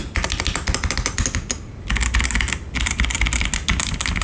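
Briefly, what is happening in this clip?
Fast, continuous typing on a gasket-mounted Xinmeng X87 mechanical keyboard with Outemu Brown tactile switches on a polycarbonate plate.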